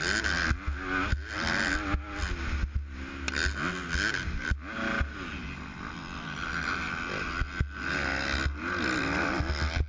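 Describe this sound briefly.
250-class motocross bike engine revving hard and backing off as it is ridden around the track, its pitch rising and falling through the gears, with wind buffeting the helmet-mounted microphone.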